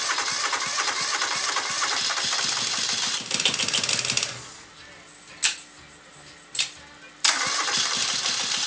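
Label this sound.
engine starter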